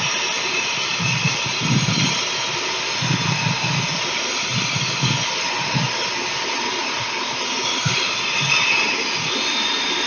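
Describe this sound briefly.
Handheld hair dryer running steadily, a constant rushing hiss of blown air.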